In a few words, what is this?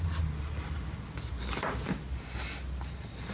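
bicycle chain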